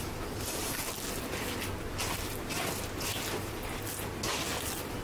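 Spatula stirring and pressing wet purple sticky-rice flour dough in a stainless steel bowl: irregular wet squishing and scraping strokes.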